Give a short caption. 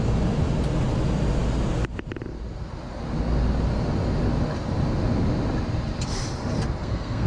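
Steady flight-deck noise of a Boeing 737-800 climbing after takeoff: a loud, even rush of airflow and engine noise.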